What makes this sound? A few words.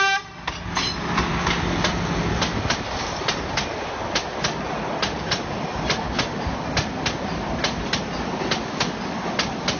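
train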